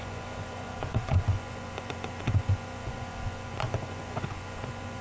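A handful of short, scattered clicks over a steady low electrical hum, the sharpest click nearly four seconds in.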